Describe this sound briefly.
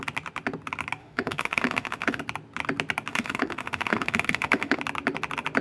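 Fast typing on a Razer BlackWidow V4 75% mechanical keyboard with stock Razer Orange tactile switches, its case foamed and tape-modded.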